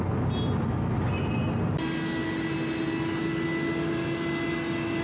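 Steady mechanical background noise of a working kitchen: a low rumble that changes abruptly about one and a half seconds in to an even hiss with a steady hum.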